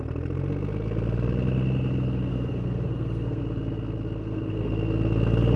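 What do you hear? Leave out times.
A tractor engine running and revving, its pitch rising and falling in slow swells over a steady high whine.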